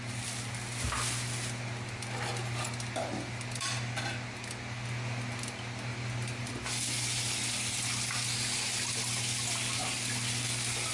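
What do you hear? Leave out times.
Kitchen clatter of pans and utensils.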